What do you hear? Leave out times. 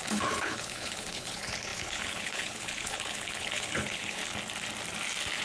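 Cream sauce sizzling and bubbling in a frying pan with fried tofu cubes just added.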